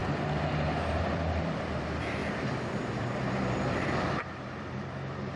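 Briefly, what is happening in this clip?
Peterbilt semi trucks' diesel engines running as the rigs drive slowly past, a steady low drone.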